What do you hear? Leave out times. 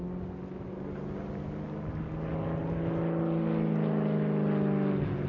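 Extra 300L aerobatic plane's six-cylinder Lycoming piston engine and propeller running at power as it flies a display routine.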